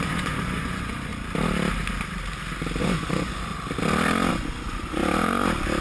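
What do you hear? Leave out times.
A 2006 Yamaha YZ250F's 250 cc four-stroke single-cylinder engine, heard from the rider's helmet, revving up and dropping back over and over as the bike is ridden over rough trail. Sharp knocks and clatter from the bike hitting bumps break in several times.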